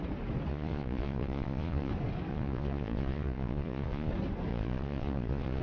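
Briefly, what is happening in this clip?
A car driving: steady road and wind noise with wind buffeting the microphone.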